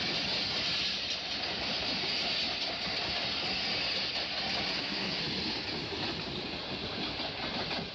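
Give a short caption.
Pakistan Railways diesel locomotive ZCU-30 and its passenger coaches passing at speed.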